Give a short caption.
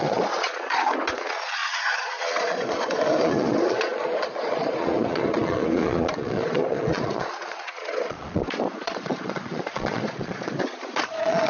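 Skateboard wheels rolling over concrete and stone paving, broken by repeated sharp clacks of the board: tail pops, landings and board hits on granite ledges.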